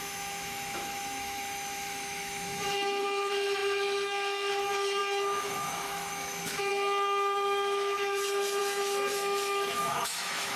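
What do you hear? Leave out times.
STYLECNC STM1325 wood CNC router's 3.0 kW spindle whining at a steady high pitch as it engraves a figure into a wood board.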